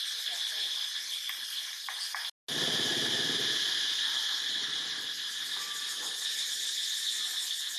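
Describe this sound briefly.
A steady, high-pitched insect chorus drones throughout.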